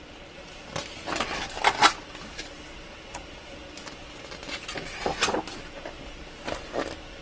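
Pages of a large picture book being turned by hand: paper swishing and rustling in three bursts, the loudest about one and a half seconds in.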